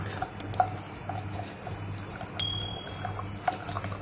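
An egg frying in hot oil in a nonstick pan: a steady soft sizzle with scattered small pops and crackles.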